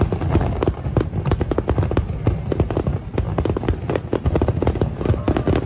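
Fireworks display bursting: dense crackling, many pops a second, over a low rumble.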